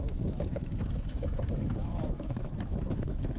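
Steady rumbling road noise of small wheels rolling fast over a concrete sidewalk, with wind buffeting the microphone and scattered clicks and rattles throughout.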